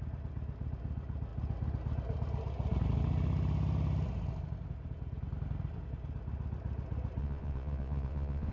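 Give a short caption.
Harley-Davidson Sportster's V-twin engine running under way.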